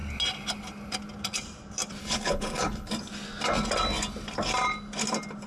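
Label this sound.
exhaust pipe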